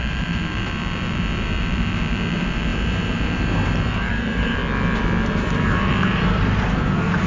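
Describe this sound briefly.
Electric hair clipper running with a steady motor buzz.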